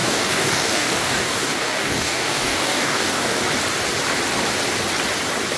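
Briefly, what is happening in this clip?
Stream water rushing steadily.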